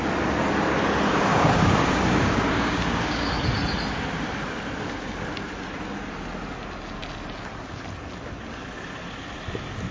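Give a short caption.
A car drives past on the street.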